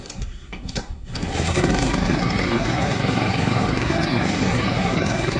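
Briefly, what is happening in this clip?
A ratchet clicks rapidly as the valve cover bolts are snugged down on a Honda GCV190 engine.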